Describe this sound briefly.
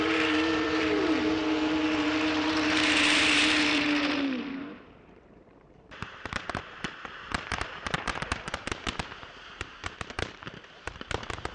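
Ground-spinning fireworks whistling in several steady tones, some gliding.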